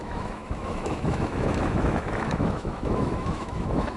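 Riding a mountain bike over a dirt trail: wind buffeting the camera's microphone, with uneven tyre rumble and rattling of the bike over the ground, and a faint steady whine.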